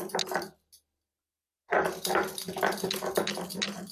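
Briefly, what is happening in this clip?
A stone roller being worked back and forth over a grooved stone grinding slab (shil-nora), crushing fried vegetables and shrimp into a paste. It comes in three bouts of rough crunching and scraping, with short pauses between them.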